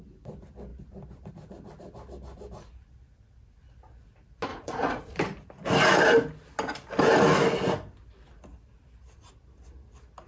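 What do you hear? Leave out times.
Rough rasping strokes worked on green carving wax at a wooden bench pin.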